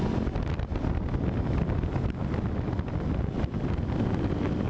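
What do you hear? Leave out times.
Wind buffeting the microphone over the KTM 690 SMC's single-cylinder engine running under way on the motorcycle.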